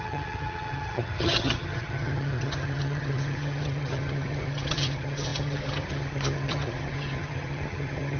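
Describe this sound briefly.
Steady low machine hum of workshop equipment.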